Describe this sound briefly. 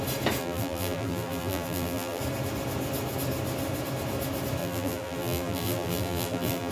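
A small wooden-handled hand brush scrubbing fast back and forth on the metal of a Moroso big-block Chevrolet oil pan, a quick rasping scratch, cleaning the seam area being brazed with silicon bronze. A steady shop hum runs underneath, with a couple of light clicks.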